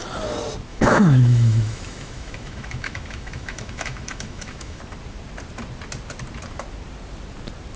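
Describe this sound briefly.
Typing on a computer keyboard: a run of light, irregular key clicks as a search is entered.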